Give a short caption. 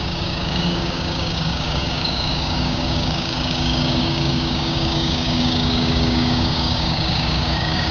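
Steady drone of highway traffic, with a low engine hum running under it.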